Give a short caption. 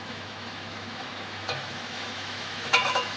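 Pumpkin leaves, stalks and vegetables sizzling steadily as they fry in oil in a metal kadai. A metal spatula stirs them, scraping and clattering against the pan in short strokes a few times.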